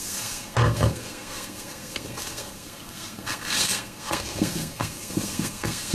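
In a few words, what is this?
dough kneading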